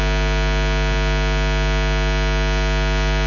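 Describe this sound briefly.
Steady electrical mains hum in the sound system, a low buzz with many evenly spaced overtones that never changes.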